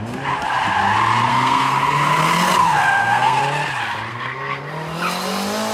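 A drift car sliding past with its tyres squealing, the engine revs climbing, dropping briefly about two and a half seconds in, then climbing again.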